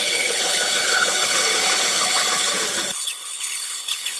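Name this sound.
band saw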